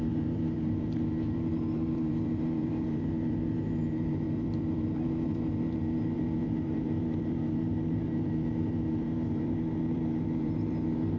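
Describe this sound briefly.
Cabin of a Boeing 737 climbing after takeoff: the jet engines give a loud, steady drone with several constant low humming tones over a rumble.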